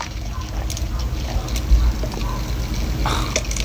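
A person sipping soda through a straw, with wet sucking and liquid sounds.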